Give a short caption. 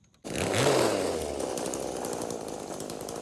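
Homelite 42cc two-stroke chainsaw engine driving a homemade scooter, running loud and rough.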